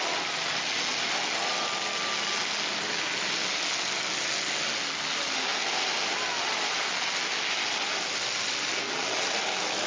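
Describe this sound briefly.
Several demolition-derby car engines running hard at once over a steady din, revving up again and again, their pitch climbing a few times.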